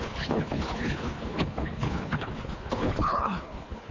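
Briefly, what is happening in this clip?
Fast creek water rushing around a canoe, with irregular splashing paddle strokes and knocks as the canoe is paddled hard through strong current.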